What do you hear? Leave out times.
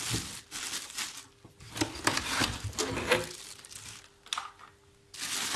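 Clear plastic wrapping rustling and crinkling as a circular saw is pulled out of its cardboard box.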